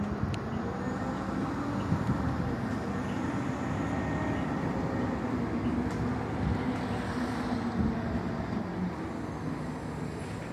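City bus heard from inside its cabin while driving: a steady engine drone over road noise, with a loud thump right at the start.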